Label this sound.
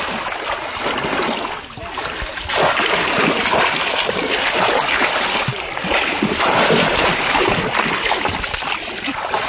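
water splashing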